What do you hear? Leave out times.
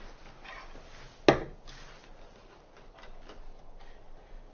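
A manual metal can opener and a tin can handled on a wooden table: a few separate clacks and rattles.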